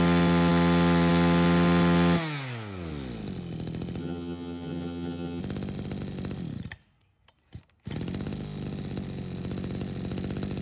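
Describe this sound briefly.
Mitsubishi TL23 23cc two-stroke brush-cutter engine running at high revs.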